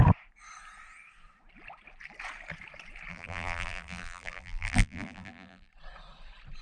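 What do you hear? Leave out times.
Scuba diver breathing through a regulator underwater.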